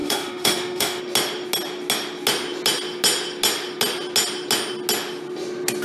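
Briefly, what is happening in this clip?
Hand hammer striking red-hot spring steel on an anvil, drawing the round bar out flat.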